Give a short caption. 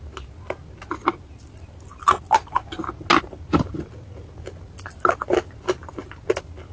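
Close-miked biting and chewing of pieces of chalk.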